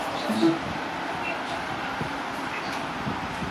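Light handling noise from an Arduino board and its USB cable being swapped: a sharp click at the start and a few small knocks, with a brief low vocal murmur just under half a second in, over a steady background hiss.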